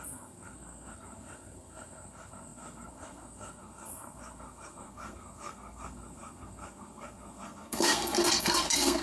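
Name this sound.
dog eating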